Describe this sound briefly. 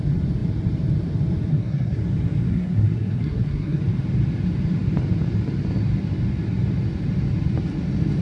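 Cabin noise of a Boeing 777 taking off, heard from a seat over the wing: the engines at takeoff thrust and the rushing air make a loud, steady low rumble as the jet leaves the runway and climbs.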